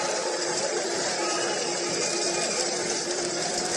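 Steady stadium ambience from the broadcast's pitch-side microphones: an even background hiss with a faint steady hum underneath.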